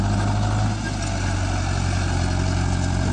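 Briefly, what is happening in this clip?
Mahindra Arjun Novo 605 DI-i tractor's 57 HP diesel engine running steadily under load, driving a Shaktiman Champion rotary tiller through grass.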